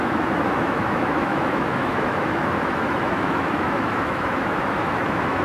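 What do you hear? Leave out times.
A steady roar of road traffic, with faint, indistinct voices of players calling across the field.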